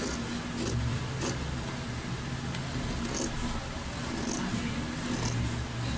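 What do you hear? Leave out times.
Scissors cutting through a paper pattern pinned to fabric.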